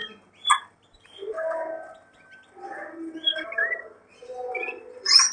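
Caged canaries chirping and twittering in short broken phrases, with two sharp clicks, one near the start and a louder one near the end.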